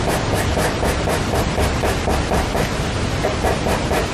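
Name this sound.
coloured pencil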